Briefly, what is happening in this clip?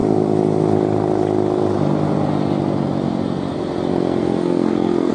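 Road traffic passing close by: the rush of a bus and other vehicles.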